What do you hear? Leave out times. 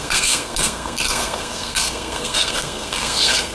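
Metal tongs stirring creamed spinach in a stainless steel skillet, clicking and scraping irregularly against the pan, over the steady sizzle of the spinach and cream cooking.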